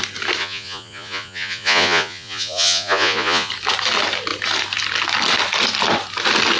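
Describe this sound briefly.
Plastic courier mailer bag crinkling as it is handled and torn open, in irregular rustling bursts with short pauses and a few sharp clicks.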